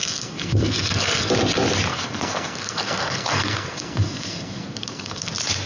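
Clear plastic cello bag crinkling as hands slide an enamel pin's backing card into it and press it flat, a run of irregular crackles.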